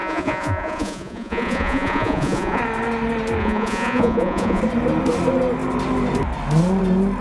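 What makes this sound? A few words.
drift car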